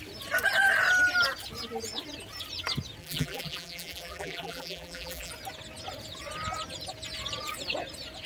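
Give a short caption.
Chickens calling in the yard.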